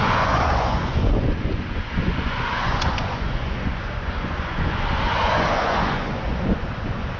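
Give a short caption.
Wind rumbling on a bike-mounted action camera's microphone while riding, with cars passing on the road alongside.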